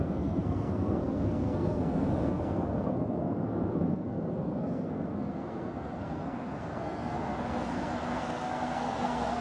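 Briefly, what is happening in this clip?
Airplane engine noise from an air-show aircraft flying overhead.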